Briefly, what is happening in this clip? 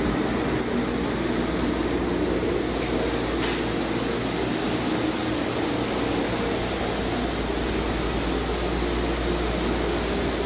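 1998 Cummins C8.3 inline-six turbo diesel running steadily on a test run.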